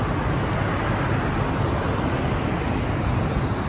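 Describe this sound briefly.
Steady, even rumble of vehicle noise with a low hum underneath.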